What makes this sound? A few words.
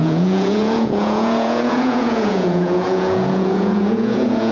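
truck engine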